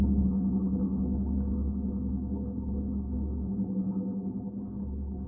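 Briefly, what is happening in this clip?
Planetary gong sounding as a long, dense drone of many overlapping tones with a deep hum underneath, slowly swelling and fading.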